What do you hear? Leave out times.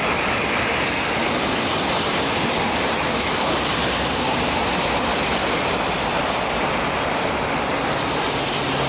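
City street traffic: a steady wash of road noise that swells and eases as vehicles pass.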